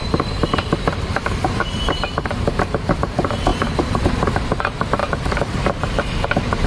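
Rapid, continuous chopping: four long flat chopping blades, two in each man's hands, strike in quick alternation through a heap of raw jackfruit pieces onto a round wooden block, giving a steady stream of sharp knocks, several a second.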